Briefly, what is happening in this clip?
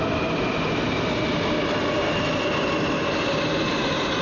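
Athens Metro electric multiple-unit train approaching through the tunnel, a steady rumble that grows slowly louder.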